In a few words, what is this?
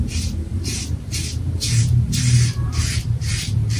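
safety razor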